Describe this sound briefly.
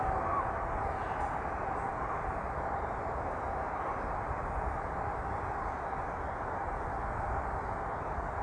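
Steady hum of distant motorway traffic, even throughout.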